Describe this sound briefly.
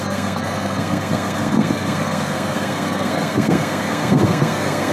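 Carrot harvester's engine and lifting machinery running steadily, with a few knocks, growing slowly louder.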